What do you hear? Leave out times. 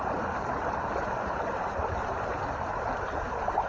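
Shallow creek water running steadily over a rippling riffle.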